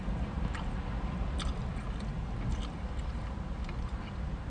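A man chewing a mouthful of a fried-chicken-and-glazed-doughnut sandwich, with a few faint clicks from the eating, over a steady low hum inside a car.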